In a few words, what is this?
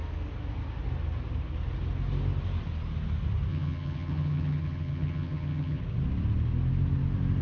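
FPV drone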